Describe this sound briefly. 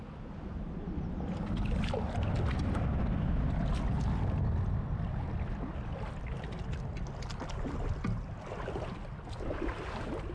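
Water splashing and sloshing in shallow water as an arrowed fish is pulled in on the bowfishing line, with a low rumble of wind on the microphone and scattered clicks and knocks.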